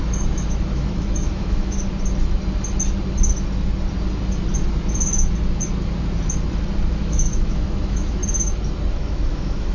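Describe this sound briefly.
Optare Solo M950 bus heard from inside the cabin while driving: a steady low engine and road drone.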